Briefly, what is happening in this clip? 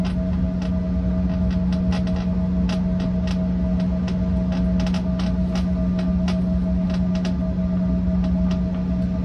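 Jet airliner cabin while taxiing: a steady engine hum with a strong low drone and a fainter higher tone over a low rumble, and frequent small creaks and clicks from the cabin trim as the plane rolls.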